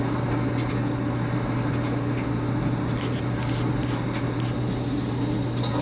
Sound effects > Objects / House appliances
Belt going out on a maytag clothes dryer that I am certain belongs to satan. Dry, no effects or filter. Recorded with a samsung phone. May gawd have mercy on your soul. Squealing squeaking shrieking squalling cat scream banshee clothes dryer.